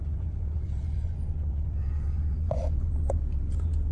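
Volkswagen Touareg's 3.0-litre V6 diesel idling, heard from inside the cabin as a steady low hum, with two light clicks about two and a half seconds in.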